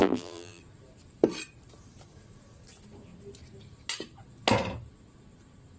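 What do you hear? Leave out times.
A kitchen knife chopping spring onions on a thick round wooden chopping board.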